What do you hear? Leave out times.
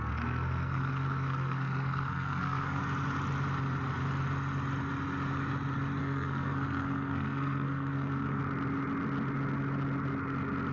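Diesel engine of a Komatsu GD555 motor grader running under load.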